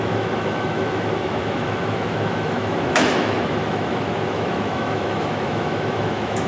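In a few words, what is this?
welding arc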